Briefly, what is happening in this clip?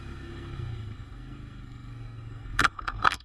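ATV engine running steadily at low trail speed, with sharp knocks and clatters as the machine bounces along the rough trail.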